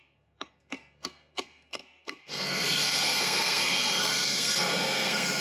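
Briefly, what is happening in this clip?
A hammer striking a chisel against the steel front wheel hub of a Massey Ferguson 35, about eight sharp metallic knocks that drive out the worn-out wheel bearing.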